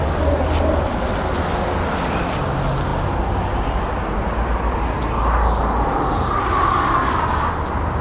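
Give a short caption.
Outdoor background noise: a steady low rumble with scattered light clicks.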